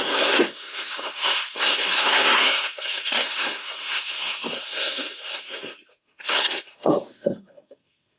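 Plastic bubble wrap crinkling and rustling as it is pulled off a glass. The sound is dense and crackly for about six and a half seconds, then after a brief pause a shorter rustle comes with one sharp louder sound near the end.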